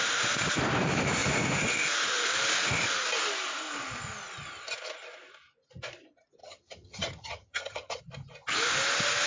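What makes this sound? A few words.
angle grinder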